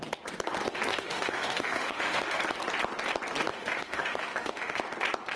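Audience applauding: many people clapping at once, a dense run of claps that keeps on steadily.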